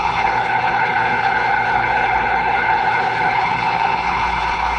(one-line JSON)
{"title": "East Austin, Austin, TX, USA - Contact AC Drone", "date": "2015-07-19 16:30:00", "description": "Homa made contact mic, a window unit and a Marantz PM661", "latitude": "30.28", "longitude": "-97.72", "altitude": "188", "timezone": "America/Chicago"}